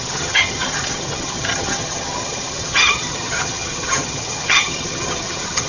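Herdon HAM-10T spring-forming machine running: a steady hiss with a faint high whine, broken by about eight sharp metallic clacks at uneven intervals as its tools strike and form the wire.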